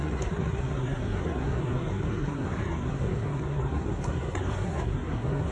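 Steady low rumble of background noise with a few faint light clicks.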